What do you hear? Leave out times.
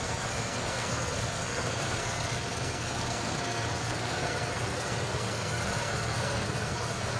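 1996 Ford F-150 pickup engine idling steadily, heard over its open engine bay.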